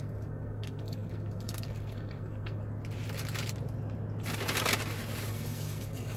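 Close-up eating sounds: a bite into a burger and chewing, with its paper wrapper crinkling, loudest about four seconds in, over a steady low hum.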